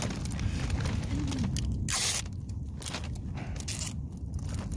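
Newspaper crinkling and rustling as hands gather and handle the taped paper top of a newspaper hot air balloon, with one loud, brief crumple about two seconds in. A steady low rumble sits underneath.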